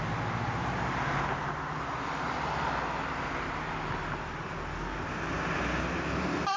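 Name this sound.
fire truck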